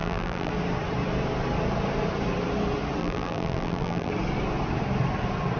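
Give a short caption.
Motorbike engine running steadily during a ride, with the hum of street traffic around it.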